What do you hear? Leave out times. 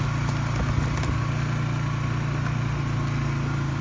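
Polaris Sportsman 570 ATV's single-cylinder engine running steadily at low trail speed, with a few light clicks from the ride over the trail.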